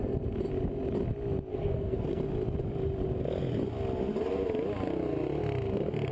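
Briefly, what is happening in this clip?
2005 Yamaha YZ250 two-stroke single-cylinder dirt bike engine running at easy trail pace, its pitch repeatedly dropping and climbing again as the throttle is rolled off and back on and gears are changed.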